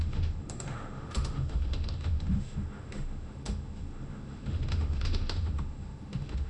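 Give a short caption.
Typing on a computer keyboard: irregular key clicks in short runs with brief pauses, as text is entered into an editable field.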